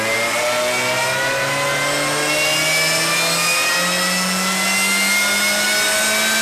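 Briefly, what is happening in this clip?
Subaru Vivio RX-R's supercharged 658 cc four-cylinder engine at full throttle on a hub dynamometer, its revs climbing steadily under load in one long pull.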